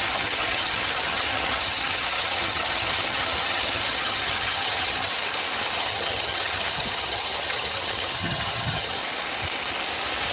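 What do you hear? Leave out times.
Snow peas with garlic and ginger sizzling in hot oil in a frying pan on a camp stove, stirred with a spatula; the sizzle slowly eases.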